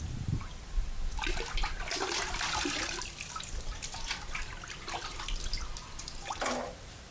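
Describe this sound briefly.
Water splashing and dripping in a steel pot as chicken leg pieces are rubbed and wrung by hand while being washed, in irregular bursts of swishing with drips falling back into the pot.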